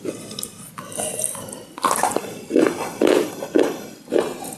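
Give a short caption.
A person biting off pieces of a thin, hard white stick and chewing them with loud crunching.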